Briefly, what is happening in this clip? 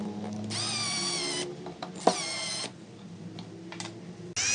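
Electric drill/driver running in a series of trigger bursts while working screws in a small wooden block.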